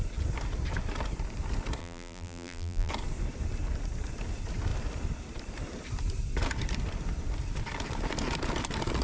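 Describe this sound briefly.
Wind rushing over an action camera's microphone as a mountain bike is ridden down a dirt forest trail, with a steady low rumble of tyres on dirt and occasional knocks and rattles from the bike over bumps.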